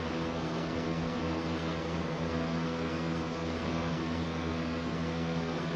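Steady machine hum with several constant tones over an even hiss, unchanging throughout, like a running room appliance such as a fan.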